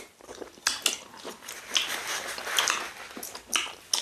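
Eating sounds from mouthfuls of ogbono soup and fufu taken by hand: a string of short wet smacks and clicks from lips and tongue as fingers are sucked and licked clean.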